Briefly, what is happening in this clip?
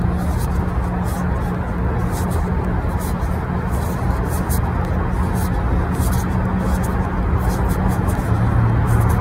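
Light scratchy rubbing and faint clicks of hands gripping and turning a painted bowling pin, over a steady low hum and background noise.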